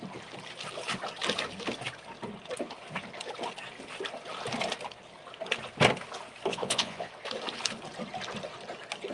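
Water dripping and splashing, with irregular knocks and rustling, as a freshly caught fish is worked out of a wet landing net on a boat. A single sharp knock about six seconds in is the loudest sound.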